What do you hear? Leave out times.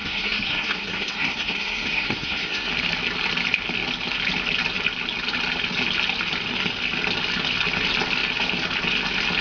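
Water pouring steadily from the inlet of a top-loading washing machine into its drum as the machine fills for a wash.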